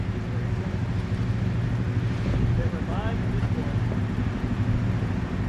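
ATV engine idling steadily, with a brief call from a person's voice about halfway through.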